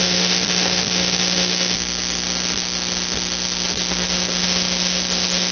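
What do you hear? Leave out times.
Steady electrical mains hum with a faint hiss from the microphone and sound system: a few steady buzzing tones that never change.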